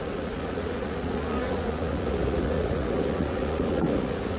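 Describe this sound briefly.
Honeybees buzzing around their hive, a steady hum throughout, with a few sharp clicks and ticks scattered through it.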